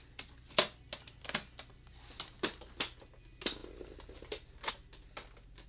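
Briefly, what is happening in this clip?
Scattered light clicks and taps of hard plastic toys being handled: a toy horse trailer and its tow vehicle.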